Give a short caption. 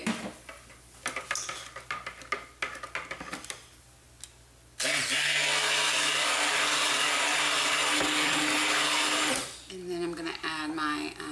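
Liquid is poured into a plastic pot of oils, with small splashes and knocks.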